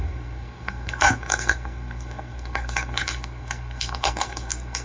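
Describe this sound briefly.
Small plastic parts bags being handled and crinkled by hand on a desk, a run of light rustling ticks.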